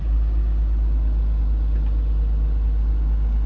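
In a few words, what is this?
excavator engine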